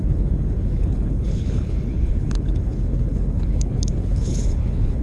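Wind buffeting the microphone in a steady, loud low rumble, with a few sharp clicks about two and three and a half seconds in.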